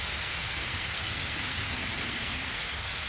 Neuküstrinchen, Deutschland - river Oder bank, reed
at the river Oder, german / polish border, wind in reed
(Sony PCM D50, DPA4060)
Oderaue, Germany